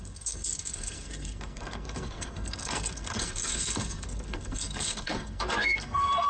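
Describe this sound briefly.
A bunch of keys jangling and rattling as a key is worked in the lock of a heavy iron-studded wooden door, with many sharp metallic clicks.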